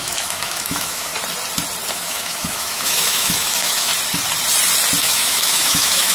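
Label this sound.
frying meat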